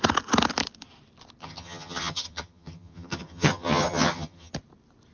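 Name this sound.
packing tape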